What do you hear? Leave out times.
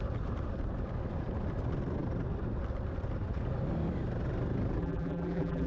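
Enduro dirt bike engine running hard, its revs rising and falling, under a dense rush of noise.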